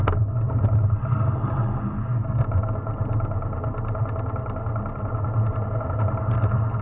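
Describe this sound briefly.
Drift trike rolling fast down an asphalt road: a loud, steady rumble of its wheels on the road surface, with frequent short rattles and knocks from the frame.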